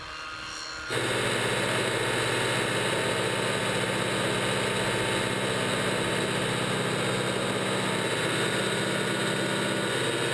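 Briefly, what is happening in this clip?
Radio-controlled quarter-scale Ecureuil helicopter in flight, heard faintly and growing louder.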